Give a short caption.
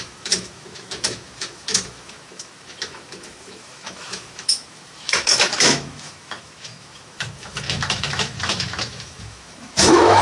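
Scattered clicks and knocks as a part is fitted into a metal lathe's chuck.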